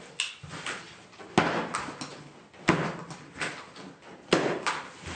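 Sharp knocks and snaps on a large cardboard shipping box while its plastic strapping bands are cut and pulled loose. Four loud ones come about a second and a half apart, with lighter knocks between.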